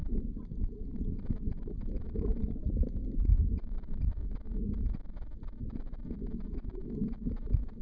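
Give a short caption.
Muffled underwater noise.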